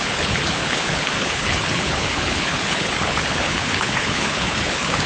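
Steady heavy rain falling, an even hiss with scattered drop ticks close by.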